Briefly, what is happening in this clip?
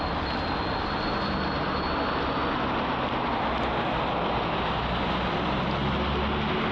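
Steady road traffic noise from vehicles passing on a wide city avenue, mostly tyre hiss.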